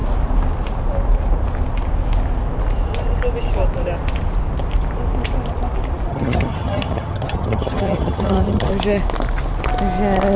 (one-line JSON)
{"description": "Loreta has one of the best known carillion bells in Prague. At 7pm though it takes a rest and merely strikes the hour.", "latitude": "50.09", "longitude": "14.39", "altitude": "278", "timezone": "Europe/Berlin"}